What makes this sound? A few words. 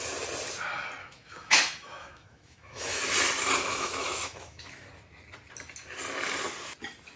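slurping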